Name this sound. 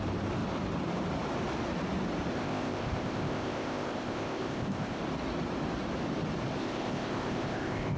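surf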